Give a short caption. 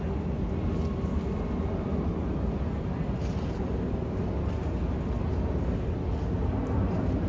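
Steady low rumble of outdoor city ambience by the river, with faint voices at times.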